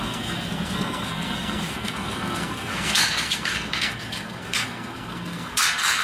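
A 10 t/h roller briquette machine running with a steady mechanical hum, punctuated by a few sharp knocks, the loudest about two and a half seconds in and again near the end.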